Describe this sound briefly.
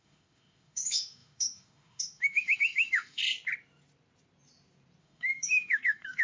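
Male greater green leafbird (cucak ijo) singing in repeated bursts of fast, chattering notes that sweep up and down in pitch, with short pauses between phrases.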